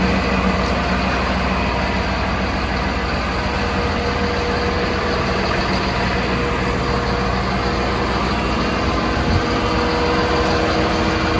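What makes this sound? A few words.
loader engine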